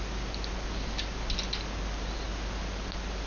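A few faint, short clicks from a computer mouse and keyboard, scattered through the first half, over a steady low hum.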